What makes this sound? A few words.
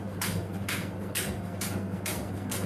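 jump rope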